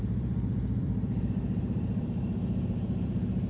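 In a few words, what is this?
airplane engine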